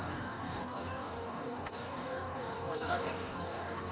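Insects keep up a steady high-pitched buzz at dusk. Short, sharp chirps repeat over it about once a second.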